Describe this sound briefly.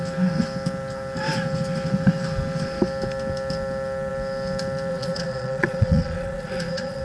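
A steady electrical hum made of several fixed tones, with scattered clicks and a few dull knocks.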